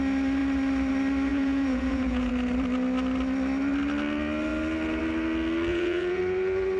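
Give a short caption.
Motorcycle engine heard from the riding bike, its note rising and falling slowly with the throttle, over a steady low rumble of wind on the microphone.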